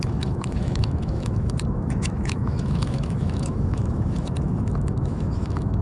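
Irregular sharp clicks and scrapes of metal pliers working a hook out of a rockfish's mouth, over a steady low rumble.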